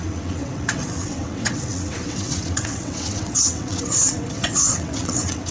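Steel ladle clinking and scraping against a steel pot of milk as dry fruit is stirred in. A few light clicks come first, then several louder scrapes in the second half, over a steady low hum.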